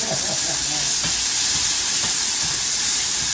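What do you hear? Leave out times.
Noodles, cabbage, potato and meat frying on a hot iron griddle: a steady sizzle, with now and then the click and scrape of metal spatulas as they toss the food.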